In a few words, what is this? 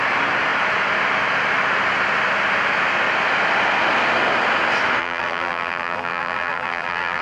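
diesel engine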